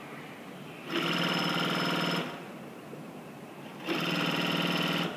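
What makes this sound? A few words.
sewing machine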